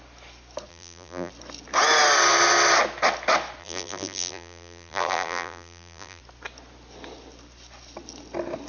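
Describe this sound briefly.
Cordless driver drill driving self-drilling, self-countersinking screws into the wooden panels of a bat house.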